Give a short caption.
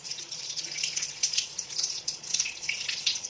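Tap water running over a hand and fingers and splashing onto a tiled floor, as henna paste is rinsed off the fingertips, with irregular small splashes throughout.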